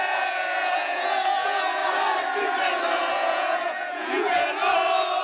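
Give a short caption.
A group of young male footballers chanting together in celebration, many voices loud and in unison.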